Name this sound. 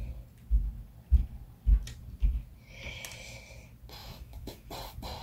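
paper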